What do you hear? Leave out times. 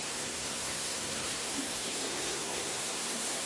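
Waterfall rushing: a steady, loud wash of falling water.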